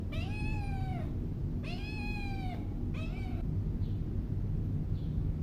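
Kitten meowing three times: two meows of about a second each, then a shorter one, each rising and then falling in pitch.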